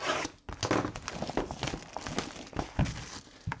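Irregular crinkling, rustling and light knocks as a Topps Chrome trading card box and its wrapping are handled and opened by hand.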